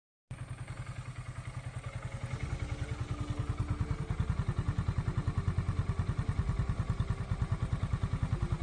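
A small commuter motorcycle's engine running as it is ridden, a rapid, even putter of exhaust beats. It starts abruptly just under half a second in and grows louder about two and a half seconds in.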